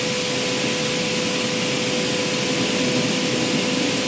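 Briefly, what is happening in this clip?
Steady hiss of a paint robot's rotary-bell atomizer spraying paint mist onto a car body, with a faint steady tone under it.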